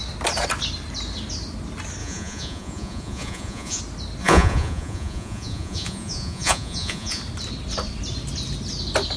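One loud, sharp impact about halfway through: a thrown axe striking the wooden throwing target. A few much fainter knocks come before and after it, and small birds chirp steadily in the background.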